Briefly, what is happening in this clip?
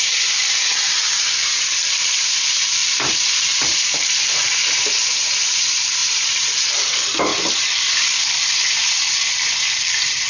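Very hot fat, just used to sear a pork roast, sizzling steadily, hot enough that it is smoking.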